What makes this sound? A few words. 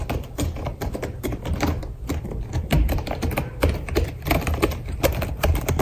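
cat scratcher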